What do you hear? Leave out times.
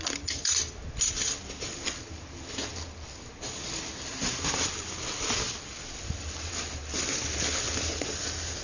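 Brown packing tape pulled off the roll in several sharp, ripping pulls.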